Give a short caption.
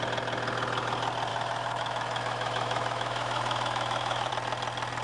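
Diesel engine of a 1999 Peterbilt 379 semi truck idling steadily, with a diesel clatter.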